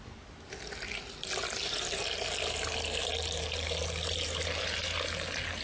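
Water poured from a bottle into a glass blender jar onto chopped vegetables and herbs, starting about half a second in and running steadily.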